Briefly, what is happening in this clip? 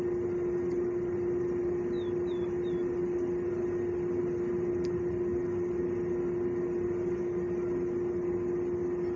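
Steady mechanical drone of building ventilation equipment, one strong humming tone that never changes.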